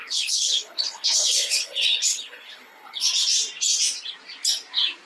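Small birds chirping in quick runs of short high notes, with a brief lull near the middle.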